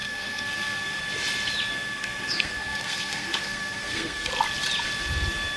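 Light stirring of a wooden spoon in a large aluminium pot of simmering milk as berkoukes pellets are sprinkled in, with scattered short chirps of small birds over a steady high-pitched whine.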